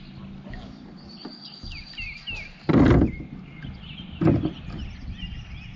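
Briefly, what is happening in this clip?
Knocks on a plastic kayak as gear is handled.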